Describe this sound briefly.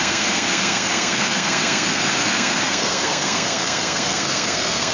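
Small waterfall cascades pouring into a rock-bound plunge pool.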